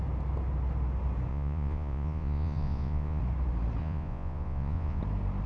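Steady low background rumble with no ball strikes or voices.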